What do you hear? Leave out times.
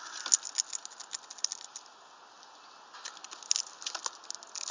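Hawfinch cracking seeds in its heavy bill at a feeder: irregular sharp clicks and crackles, often several in quick succession.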